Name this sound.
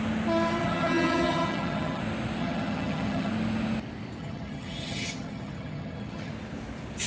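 train horn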